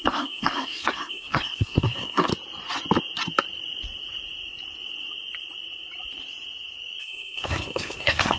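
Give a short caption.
Knife chopping a courgette on a wooden cutting board.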